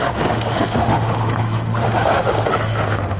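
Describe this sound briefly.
HBX 16890 brushless RC truck driving over loose dry dirt: a rough run of tyres scrabbling and throwing dirt, with the motor's whir and small clicks of grit.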